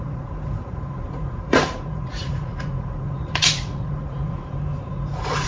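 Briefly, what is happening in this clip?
Plastic makruk (Thai chess) pieces clacking down on the board.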